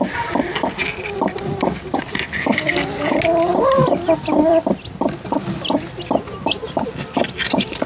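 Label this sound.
hen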